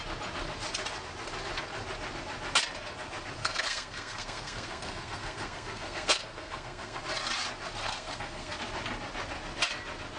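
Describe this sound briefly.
Cab noise of NSWGR 59 class steam locomotive 5910 running under way, a steady din from the engine and the open fire.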